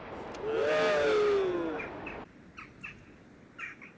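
Birds calling: a loud drawn-out call that rises and falls in pitch for under two seconds, then short high chirps repeating about every half second.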